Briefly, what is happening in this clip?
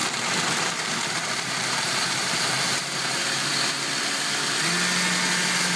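Countertop glass blender running at full speed: a loud, dense churning noise.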